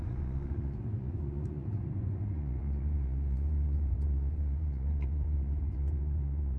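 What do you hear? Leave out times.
Truck's diesel engine and wet-road tyre noise heard from inside the cab while driving, a steady low drone whose pitch shifts slightly now and then.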